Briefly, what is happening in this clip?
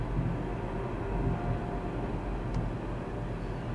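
Loaded covered hopper cars of a freight train rolling past a grade crossing: a steady rumble of steel wheels on the rails.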